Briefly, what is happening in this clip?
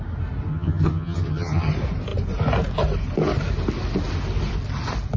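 Hands handling an opened cardboard box: rustling and scraping of cardboard and packing, with a few sharp knocks.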